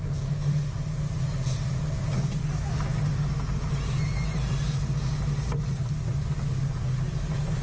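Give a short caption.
Sport-fishing boat's engines running at a steady low drone while under way, with the wash of water behind the stern.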